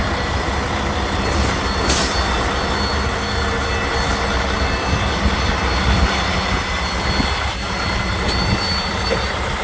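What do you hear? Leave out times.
Diesel engine of a Sterling L9500 tri-axle roll-off truck running steadily as the truck drives, with short sharp air-brake hisses.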